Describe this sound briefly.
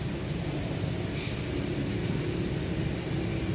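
Steady low rumble.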